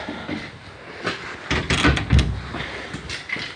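Rustling handling noise from a handheld camera being carried through a garage, with a few light knocks and one duller thump about halfway through.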